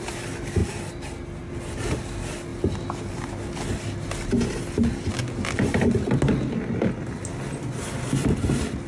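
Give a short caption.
Tulle netting being peeled and pulled off a spray-painted canvas.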